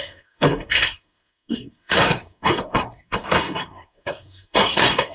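Metal clunks and rattles of a portable gas stove's windproof panel and pot-support grate being fitted and pressed into place: a series of separate knocks, the loudest about four and a half seconds in.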